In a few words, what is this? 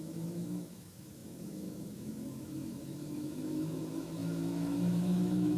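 mechanical hum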